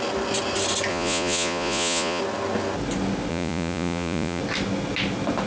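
Marker pen writing on paper: a quick run of short scratchy strokes for about two seconds, then faint room tone with a steady low hum and a couple of soft clicks near the end.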